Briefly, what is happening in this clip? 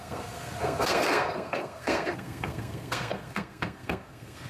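Clatter, knocks and rubbing of car body parts being handled and fitted.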